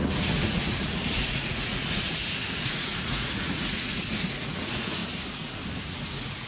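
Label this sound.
steam train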